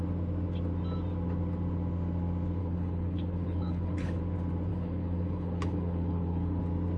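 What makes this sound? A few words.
tractor engine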